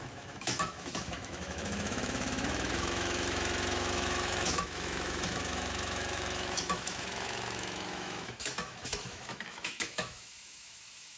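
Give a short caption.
Pfaff long-arm industrial sewing machine stitching heavy orange webbing.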